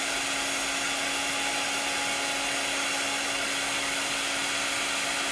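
Handheld craft heat tool blowing hot air to dry wet chalk paste: a steady, even whirring rush of air with a constant low hum.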